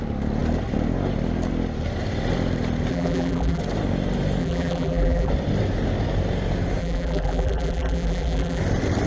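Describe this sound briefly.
Adventure motorcycle engine running steadily at low trail speed as the bike rides a dirt track.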